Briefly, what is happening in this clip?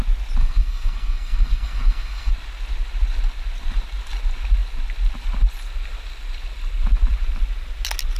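Wind buffeting an action camera's microphone on a boat at sea, a steady low rumble.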